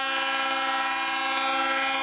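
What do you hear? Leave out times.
Locomotive multi-chime air horn on NCVA 504 sounding the grade-crossing signal: two long blasts, one short and one long.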